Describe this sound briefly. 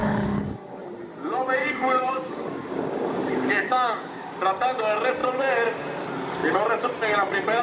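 Off-road Jeep engine revving hard and unevenly as it drives through a mud course, its pitch rising and falling repeatedly.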